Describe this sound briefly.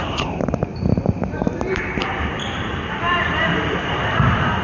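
A basketball bouncing on a hardwood gym court.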